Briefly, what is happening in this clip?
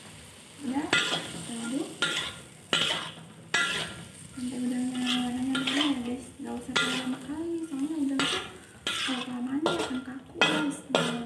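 A metal spatula scrapes and knocks against a wok in quick, irregular strokes during stir-frying, with oil sizzling underneath. A wavering low tone comes and goes between the strokes.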